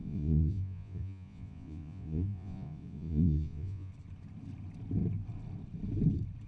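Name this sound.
rowing shell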